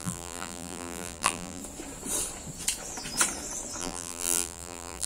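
Close-up eating sounds: scattered wet smacks and clicks of chewing, along with fingers mixing rice and curry on a plate.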